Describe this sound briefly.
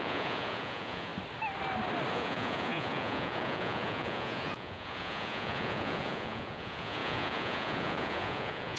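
Small waves breaking and washing up on a sandy shore.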